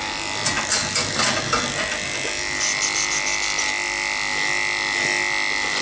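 Electric pet grooming clipper running steadily with a constant high hum, its blade working through the dog's matted leg coat. A cluster of sharp clicks and knocks comes between about a half and one and a half seconds in.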